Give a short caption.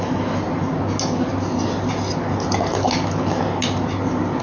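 A dog eating from a plate on the floor: a few faint, scattered clicks and crunches of its teeth and mouth.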